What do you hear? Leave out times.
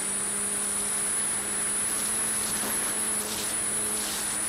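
Electric motor and propeller of a Flyzone Switch RC plane, heard from its onboard camera under steady wind rush.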